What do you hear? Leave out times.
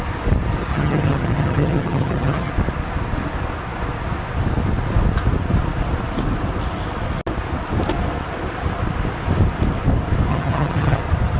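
Wind buffeting the microphone of a GoPro carried on a racing bicycle at speed.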